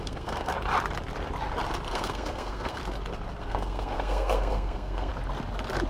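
Plastic dog-food packet crinkling as it is worked and torn open by hand, a few short rustles, the loudest near the end, over a steady low rumble.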